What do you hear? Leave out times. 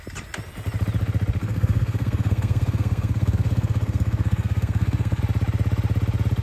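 A few clicks and knocks.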